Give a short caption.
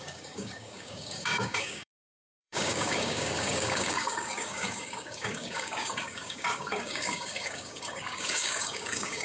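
Wooden spoon stirring and scraping thick mutton curry masala in an aluminium pressure-cooker pot, with a few sharp knocks of the spoon against the pot. Under it the masala bubbles and sizzles in its oil as the yogurt liquid cooks off and the meat is fried in the masala (bhuna).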